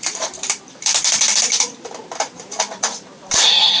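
Plastic toy gun's ratcheting mechanism clicking as it is worked by hand, with a fast run of clicks about a second in. About three and a half seconds in comes one sharp, loud snap.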